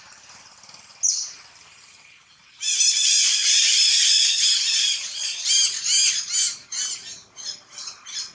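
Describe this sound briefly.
Outdoor animal calls.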